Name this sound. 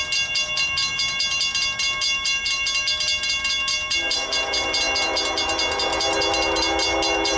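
crossing bell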